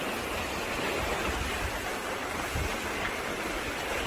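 Steady wash of shallow sea water at the shore, an even hiss with no distinct splashes.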